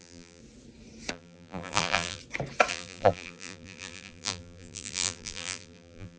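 Paper and cardboard packaging of an iPhone 14 Pro Max box being handled and torn open: a soft rustle, then two clusters of sharp paper crackles, about one to three seconds in and again about four to five and a half seconds in.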